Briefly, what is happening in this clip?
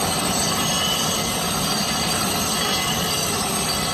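Concrete grinders running steadily, a harsh grinding noise with a high whine, as diamond discs strip old flaking sealer off a concrete slab.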